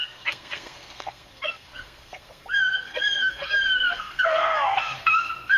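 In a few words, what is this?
beagle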